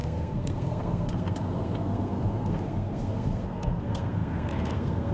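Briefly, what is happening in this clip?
Car cabin noise while driving: a steady low rumble of engine and tyres.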